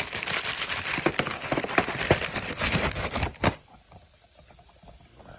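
Cheez-It cracker box being rummaged, with dense crinkling and crackling for about four seconds that stops abruptly.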